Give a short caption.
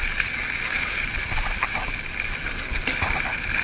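Mountain bike riding fast down a dirt trail: a steady rush of tyre and rattle noise over the ground.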